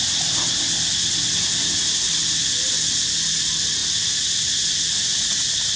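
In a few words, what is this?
insects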